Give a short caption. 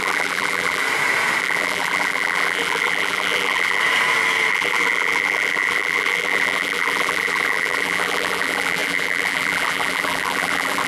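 OO gauge model train running round the layout: the locomotive's small electric motor whining steadily over the hiss of wagon wheels rolling on the track, the whine growing stronger and weaker as it goes.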